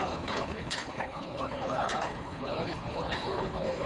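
Voices of a crowd talking over one another, with a few sharp clinks and knocks, one about a second in and another past three seconds.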